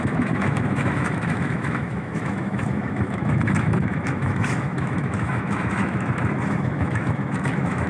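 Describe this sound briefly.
A small fishing boat's engine running steadily under wind and sea noise.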